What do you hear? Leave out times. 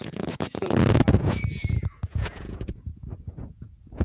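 Handling noise as a camera is lowered and moved about against a knit sweater: muffled rubbing, rustling and bumps on the microphone.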